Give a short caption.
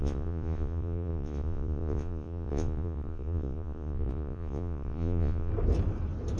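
Wind rumbling on the microphone, a steady low buffeting, with a few short sharp ticks scattered through it.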